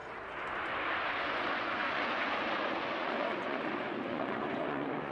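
A formation of jet aircraft flying past: a loud rushing jet noise that swells about a second in and then holds steady.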